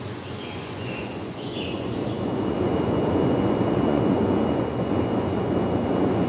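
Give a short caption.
Heavy ocean surf breaking.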